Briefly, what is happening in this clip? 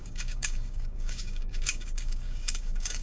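Irregular light metallic clicks and short scrapes from small rail parts being handled by hand: a screw being started into the backing plate of a 2-inch accessory rail section.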